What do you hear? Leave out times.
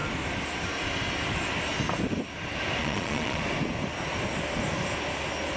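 Boeing 777-200's twin Pratt & Whitney PW4000-series turbofans at takeoff thrust during the takeoff roll.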